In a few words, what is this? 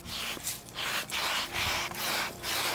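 broom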